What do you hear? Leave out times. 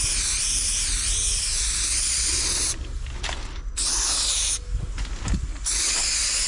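Aerosol spray paint can spraying in long, steady hisses, broken by about four short pauses.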